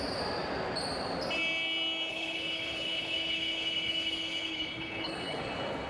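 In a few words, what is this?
scoreboard horn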